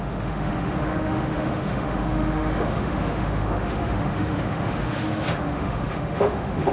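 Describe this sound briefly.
Garrucha cable-car cabin riding along its steel cable.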